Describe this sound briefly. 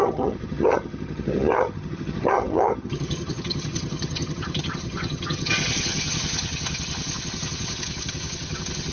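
Raisins sizzling as they fry in a shallow steel pan over a wood fire, stirred now and then with a wooden spatula.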